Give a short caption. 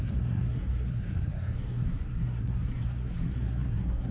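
Canal tour boat's motor running steadily underway, a low even hum.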